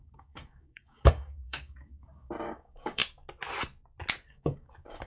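A trading-card box and its packs being handled on a tabletop: a string of sharp cardboard clicks and snaps with short rustles in between.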